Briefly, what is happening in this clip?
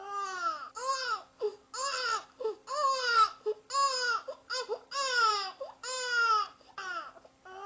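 Baby crying.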